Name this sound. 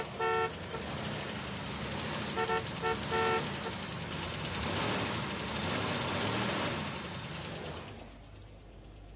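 car horn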